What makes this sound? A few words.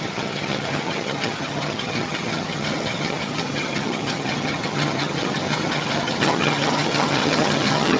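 steam train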